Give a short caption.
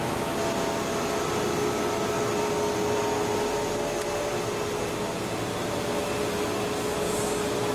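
PVC shrink film blowing machine running: a steady hum of motors and rushing air from its blower, with several steady tones held throughout.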